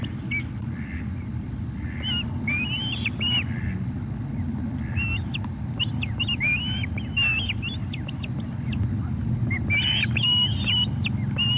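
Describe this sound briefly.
Ospreys on the nest calling during a fish feed.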